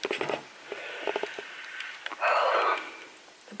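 Fleece blanket rustling and brushing close to the microphone as it is pulled up around the shoulders, with a louder swish a little past halfway.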